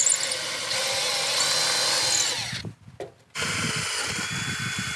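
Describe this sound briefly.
DeWalt cordless drill drilling mounting holes through a mower's metal plate, in four runs with brief stops between them. The motor's whine steps up and down in pitch as the bit cuts.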